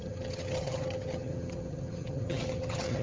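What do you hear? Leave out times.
Supermarket background hum.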